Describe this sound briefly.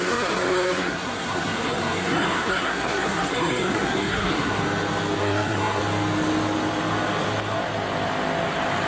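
A motor vehicle's engine running with a steady hum whose pitch shifts slowly, over street noise and voices.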